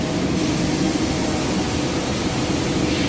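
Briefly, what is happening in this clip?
Steady, loud din of palm oil mill machinery running: a hum with several held tones under a constant hiss.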